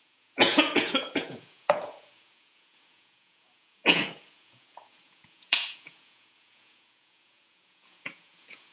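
A man coughing: a quick run of coughs about half a second in, then single harsh coughs or throat-clears a couple of seconds apart. A few faint clicks near the end.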